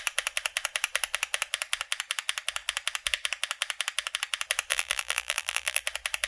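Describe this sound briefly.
A lubed Gazzew Boba U4T tactile switch in a Tofu65 mechanical keyboard, its Z key pressed over and over.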